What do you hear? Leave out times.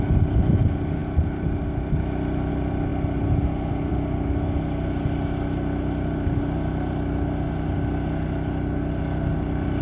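Engine running steadily at a constant speed, with a droning hum that holds one pitch.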